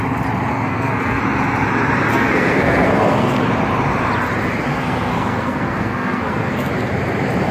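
Road traffic: a steady rush of cars on a nearby street, swelling as a vehicle goes by a few seconds in.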